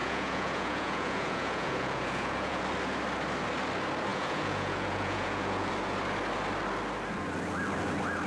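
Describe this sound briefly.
Loud steady machinery noise in an electric arc furnace shop.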